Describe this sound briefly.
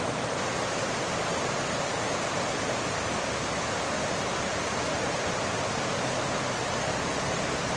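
Fast mountain stream rushing over boulders and small cascades: a steady, unbroken rush of water.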